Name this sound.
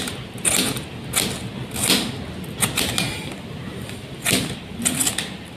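knife cutting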